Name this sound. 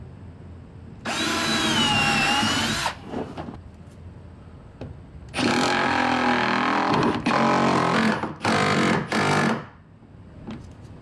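cordless drill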